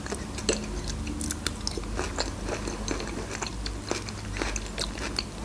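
A person chewing a mouthful of food close to the microphone: a run of small, irregular clicks, a few each second.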